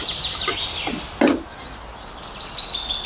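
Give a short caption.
Small hand hoe chopping into dry, crusted soil: a handful of sharp strikes.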